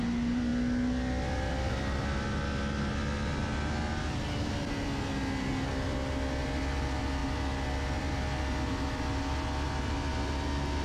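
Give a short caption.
Kawasaki Ninja 400's parallel-twin engine running hard at racing revs, heard from onboard over a steady rush of wind.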